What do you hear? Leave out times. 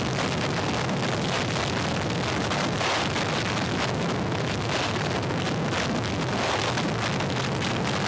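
UH-1Y Venom helicopter hovering low and setting down: its twin turbine engines and four-blade main rotor run loud and steady, with rotor wind buffeting the microphone.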